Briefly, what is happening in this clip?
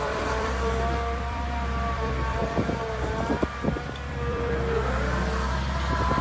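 A TCM SSL 610 skid-steer loader running on its Isuzu diesel engine, with a steady low engine hum. Over it the hydraulics whine on a steady pitch, stopping and starting several times as the loader arms and bucket are worked, with a few sharp clunks.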